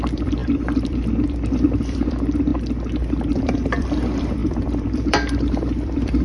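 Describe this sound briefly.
Tomato-sauce stew bubbling at a simmer in a stainless steel pot, with a few sharp clicks of a wooden spoon against the pot.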